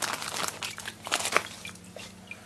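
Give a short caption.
Handling noise as a PVC sump pump discharge pipe is worked into place in the sump pit: scattered knocks, scrapes and rustles.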